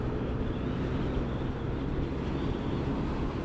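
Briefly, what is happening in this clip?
Yamaha Aerox scooter running at road speed, a steady engine drone under heavy wind noise on the microphone.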